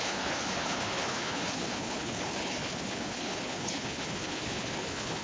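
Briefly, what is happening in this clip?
Steady rushing of a rain-swollen mountain stream tumbling over boulders, with rain falling.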